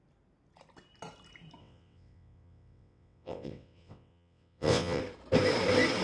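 A few light clicks as a plastic-lidded jar of watery batter is handled and closed, then an electric mixer grinder (mixie) starts about four and a half seconds in, stops for a moment and runs on loudly, grinding oats, rava and rice flour with water into dosa batter.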